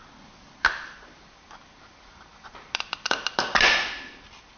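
Clear plastic lid snapped onto a small round plastic parts container: a single click about a second in, then a quick run of sharp plastic clicks, the last and loudest with a brief ring as the lid seats.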